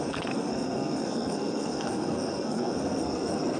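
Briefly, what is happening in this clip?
Steady high-pitched insect chorus trilling without a break.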